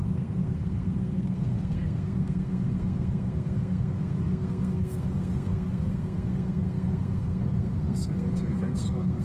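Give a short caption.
Jet airliner cabin noise during taxi: a steady low rumble of the engines at low thrust, with a faint steady hum above it and a few light ticks.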